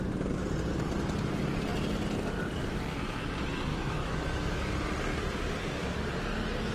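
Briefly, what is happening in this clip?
Busy street traffic, mostly motorcycles running and passing close by, with people's voices in the background.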